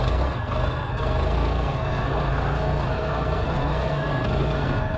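Yamaha XT250's air-cooled single-cylinder four-stroke engine running steadily at low speed while the motorcycle is ridden over a rocky trail.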